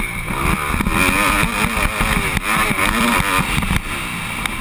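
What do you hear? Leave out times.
Motocross bike engine revving up and down as it is ridden hard around a dirt track, the pitch rising under throttle and falling on each gear change or corner.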